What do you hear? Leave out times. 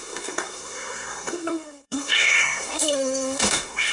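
Domestic cat meowing repeatedly: about six short meows, most falling in pitch.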